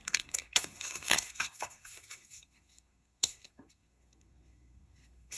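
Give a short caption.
Plastic-wrapped sticker packs and paper sticker sheets rustling and crinkling as they are handled and slid into a clear plastic zipper pouch.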